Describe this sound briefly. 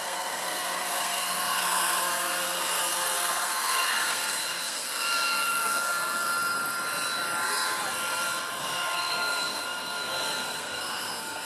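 Electric 700-size scale model helicopter of a Lockheed XH-51 in flight: rotor noise with a steady whine from its electric drive.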